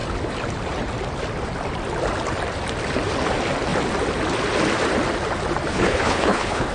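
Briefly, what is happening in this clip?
Running water of a stream, a faint steady rush that swells and eases now and then.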